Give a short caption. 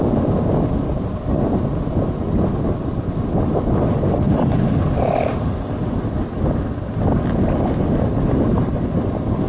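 Vehicle and road noise.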